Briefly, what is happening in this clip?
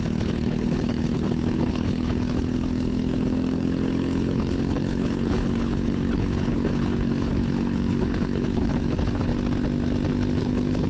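Briggs & Stratton LO206 four-stroke single-cylinder kart engine under racing load, heard onboard.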